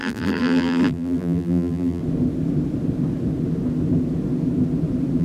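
Thunderstorm: a sudden loud clap of thunder with a few sharp cracks near the start, settling into a steady low rumble.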